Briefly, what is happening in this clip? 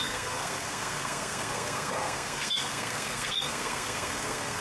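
Budgerigars chirping.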